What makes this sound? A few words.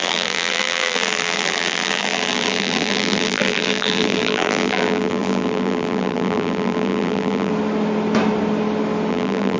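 angle grinder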